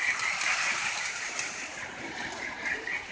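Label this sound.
model train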